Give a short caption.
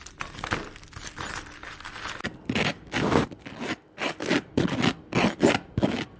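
Hands mixing and squeezing a crumbly mixture of chopped spinach, paneer and spices in a glass bowl. First a continuous rustling.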